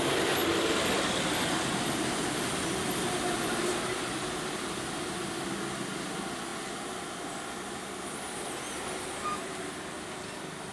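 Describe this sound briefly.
Road traffic with a truck driving past.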